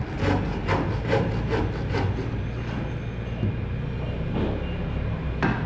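Hand saw cutting through wood in even strokes, about two a second, stopping about two seconds in; a single sharp knock follows near the end.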